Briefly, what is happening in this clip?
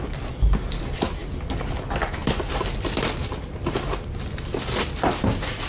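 Plastic packaging crinkling and tearing as a trading-card box is unwrapped, with scattered light clicks and scrapes from the box being handled on a desk.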